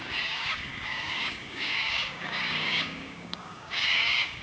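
A crow cawing over and over, a run of harsh calls at roughly two a second with a short break about three and a half seconds in.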